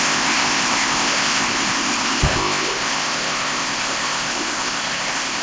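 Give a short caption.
Steady hiss of falling rain.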